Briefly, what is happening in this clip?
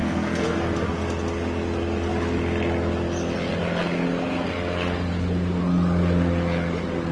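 Single-engine propeller aerobatic plane's engine droning overhead while it flies stunts.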